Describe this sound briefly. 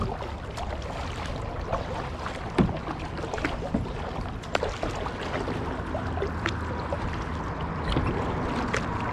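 Double-bladed kayak paddle dipping and splashing in choppy water, with water lapping against the plastic hull and a few sharp knocks.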